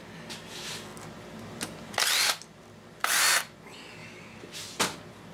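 Cordless drill/driver run in two short bursts about a second apart, its motor whining up in pitch each time. A sharp click follows near the end.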